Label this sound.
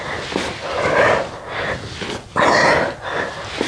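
breathing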